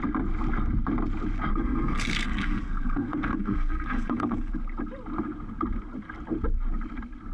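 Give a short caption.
Choppy lake water slapping and splashing against a kayak's bow in irregular short hits, over a steady low rumble of wind on the microphone.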